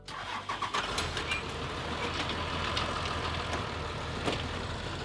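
A vehicle engine idling steadily, with a few sharp metal knocks and clanks over it.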